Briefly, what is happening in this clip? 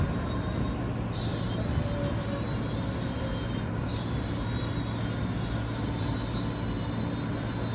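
New York City subway J train running along its elevated track, heard from inside the car: a steady rumble of the moving train with a faint high whine.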